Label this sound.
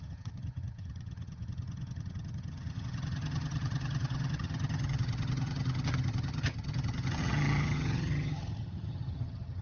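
motorcycle engine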